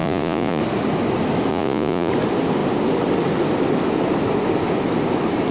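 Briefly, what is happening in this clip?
River water flowing fast over a shallow, rocky riffle: a steady, even rush.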